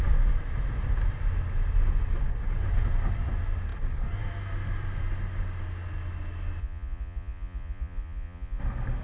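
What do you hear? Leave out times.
A BMW K1100LT's inline-four engine running under wind rush and road noise while riding at speed.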